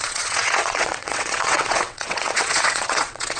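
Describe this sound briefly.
Small clear plastic bags of diamond-painting drills crinkling as they are handled and turned over.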